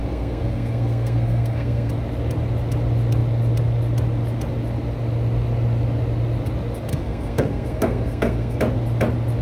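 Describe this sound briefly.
Light metal taps and clicks in a few short clusters as a shaft key is tapped into the keyway of a blower pulley, over a steady low machine hum.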